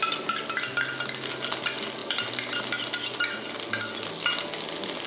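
Garlic fried rice sizzling in a frying pan, with a metal spoon clinking and scraping against a small stainless steel bowl as oyster sauce is spooned into the pan. The clinks come irregularly, many times.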